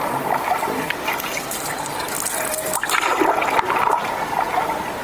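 Steady rush of running water, like a flowing river.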